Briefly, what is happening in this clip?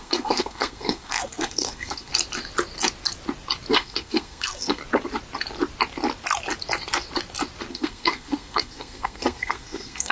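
A person chewing and biting raw sea bass sashimi close to the microphone.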